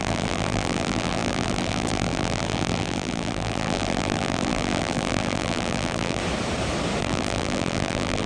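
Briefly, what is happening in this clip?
Reichenbach Falls.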